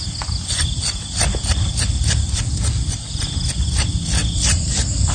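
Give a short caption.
Night insects, crickets, chirring steadily in high tones.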